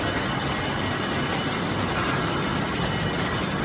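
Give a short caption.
Machinery of an SPC flooring V-groove painting line running steadily: a loud, even mechanical din with a couple of faint high whines in it and a few light clicks.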